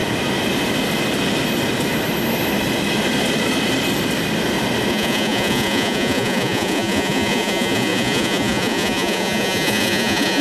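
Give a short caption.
Passenger train of Russian Railways coaches behind an E402B electric locomotive rolling steadily past along the platform.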